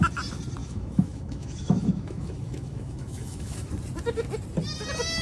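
Goat kids bleating: a short call right at the start and a louder, high-pitched bleat about five seconds in lasting under a second, with a few soft thumps in between.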